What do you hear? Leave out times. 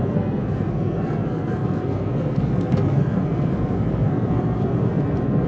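Steady road and engine noise heard from inside a moving car's cabin: a low, even rumble with faint scattered ticks.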